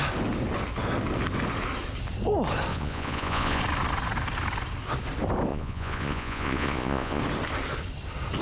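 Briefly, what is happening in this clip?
Wind rushing over a ride-along camera's microphone while a downhill mountain bike rattles and its tyres run over a wet, rough trail, with a steady low rumble and scattered knocks.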